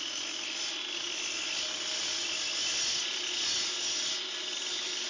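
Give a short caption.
Milwaukee miter saw, tilted to a 22.5° bevel.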